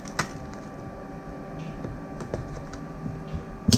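Hands handling a shrink-wrapped cardboard smartphone box: light scattered taps and clicks of fingers on the box and its plastic film, with a louder knock about three and a half seconds in and another just before the end.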